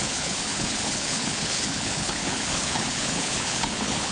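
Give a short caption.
A steam-hauled train moving slowly past: a continuous hiss of steam over the rumble and clatter of the coach wheels on the rails.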